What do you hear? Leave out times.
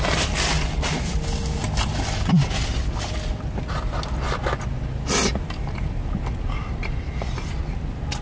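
Close-up chewing and biting of a burger, with soft crunches and mouth noises over a faint steady hum.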